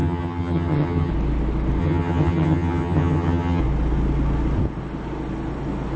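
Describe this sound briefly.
Heavy earth-moving machinery's diesel engine running steadily with a low rumble.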